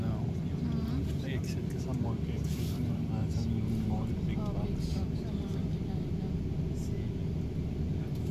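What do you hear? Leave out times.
City bus running slowly, heard from inside the cabin: a steady low engine and road rumble, with faint voices in the background.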